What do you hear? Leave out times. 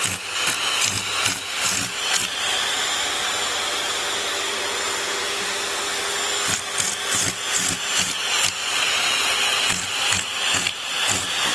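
A steady, loud motor whir with a high whine, like a vacuum cleaner running, with irregular knocks and rattles through much of it.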